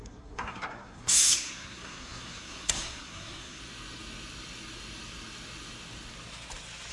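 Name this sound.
water draining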